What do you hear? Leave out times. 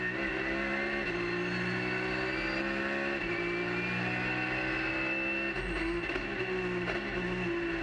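Race car's engine heard from inside the cockpit, revving up through the gears and dropping back on braking and downshifts again and again, with a steady high whine over it.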